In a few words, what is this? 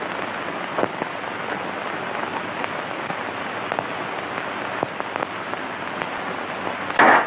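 falling boxes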